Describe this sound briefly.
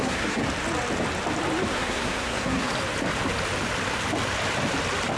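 Outdoor ambience: a steady rushing hiss of wind.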